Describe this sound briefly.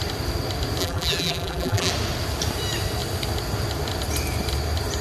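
Forest ambience: insects ticking in rapid runs of high pulses, with a few short bird chirps, over a steady low rumble.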